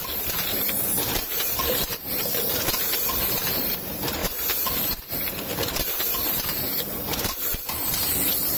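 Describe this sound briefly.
Automatic tube filling machine running.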